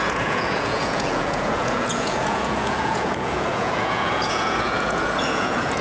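A table tennis ball bouncing a few times at uneven intervals between points, over the steady murmur of a crowd in a large hall.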